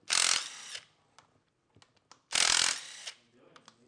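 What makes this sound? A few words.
power tool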